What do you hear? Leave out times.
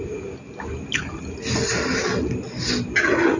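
Close-up wet chewing of a mouthful of fried instant noodles: small moist mouth clicks and smacks.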